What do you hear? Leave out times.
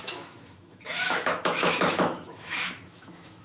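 Metal hand tools scraping and clinking on glazed ceramic floor tiles, in irregular bursts of scrapes and taps.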